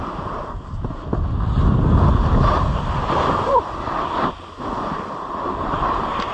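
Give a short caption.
Snowboard sliding and carving over chopped-up snow, a rough scraping rush that swells and eases with each turn, mixed with wind buffeting the microphone.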